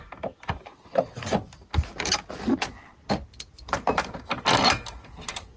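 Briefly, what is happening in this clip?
Metal clinks and knocks as a new upper torque mount and its bolts and nuts are handled and fitted into an engine bay by hand.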